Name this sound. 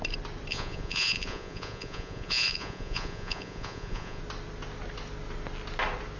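clock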